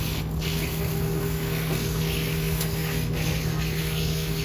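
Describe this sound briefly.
Water hissing steadily from a handheld hose spray nozzle as a wet dog is rinsed in a stainless-steel grooming tub, over a steady low hum.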